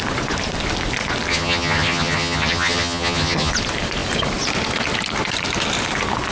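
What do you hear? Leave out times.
Two cats eating boiled carp off a plastic plate close to the microphone: many small, irregular chewing and smacking clicks.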